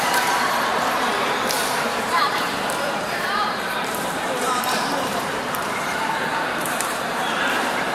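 Indistinct voices of players and onlookers echoing in an indoor sports hall, with a few sharp taps from play on the court, the loudest about two and a half seconds in.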